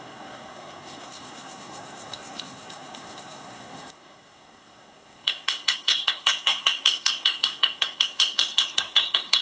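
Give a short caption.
Small hammer tapping quickly on a rusty steel padlock.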